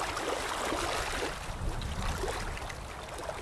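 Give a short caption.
Small waves washing onto a sandy beach.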